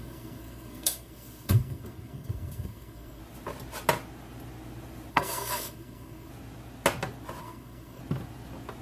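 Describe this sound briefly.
Cookware being handled: a utensil clinking, knocking and scraping against a stainless saucepan in a dozen or so irregular strikes, with a low steady hum underneath.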